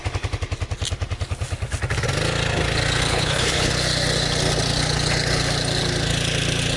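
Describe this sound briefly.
A motorcycle engine close by, pulsing evenly at low revs.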